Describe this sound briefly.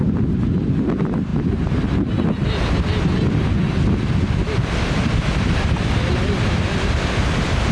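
Wind buffeting the microphone in a steady low rumble, over the wash of small waves breaking and running up a sandy beach.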